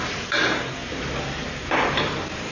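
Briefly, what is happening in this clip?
Wooden spoon stirring a sautéing beef and tomato-onion mixture in an aluminium pot, with four sharp knocks of the spoon against the pot over a low sizzle.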